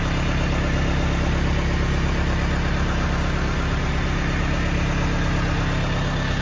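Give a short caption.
A 1979 Land Rover 109 Series III Santana's engine idles steadily.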